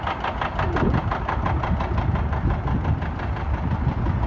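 An engine idling with a steady knocking pulse, about six beats a second, over a low rumble.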